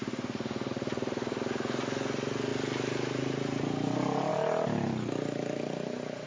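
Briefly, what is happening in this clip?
Motor vehicle engines running on the road.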